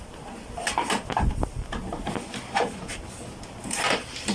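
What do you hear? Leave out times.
Scattered clicks, taps and rustles of hands handling a printer's power cord and plugging it into the back of the printer.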